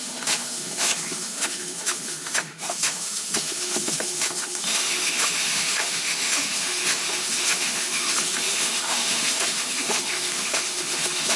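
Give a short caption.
Hollow concrete blocks being set into mortar by hand, with irregular small clicks, knocks and scrapes of block on block and trowel on concrete.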